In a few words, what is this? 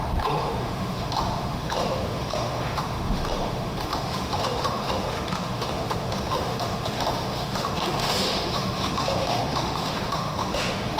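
plant percussion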